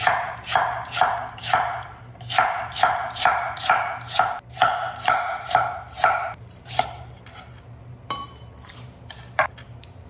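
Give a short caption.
Kitchen knife chopping vegetables on a wooden cutting board.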